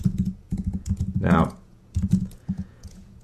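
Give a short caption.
Typing on a computer keyboard: quick irregular runs of key clicks broken by short pauses.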